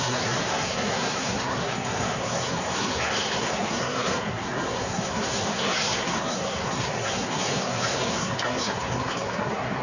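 Kitchen tap running into a stainless-steel sink while hands wash under the stream, with a splash or knock now and then.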